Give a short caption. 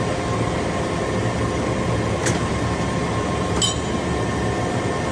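A hydraulic metal-chip briquetting press running, a steady mechanical hum from its power unit.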